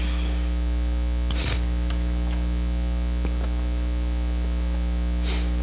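Steady electrical mains hum through the pulpit microphone's sound system, with a few faint short noises, the clearest about one and a half seconds in and another near the end.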